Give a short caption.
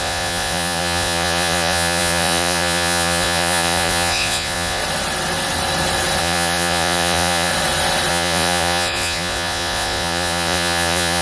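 Automatic meat-cutting band saw running steadily as it slices a pork loin into chops.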